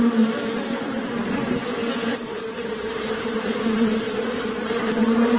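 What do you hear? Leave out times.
Dense buzzing of a honeybee colony clustered on its comb.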